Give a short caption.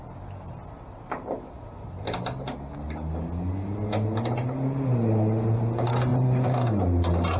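A hand socket ratchet clicking and knocking against the tailgate's hex bolt as it is loosened.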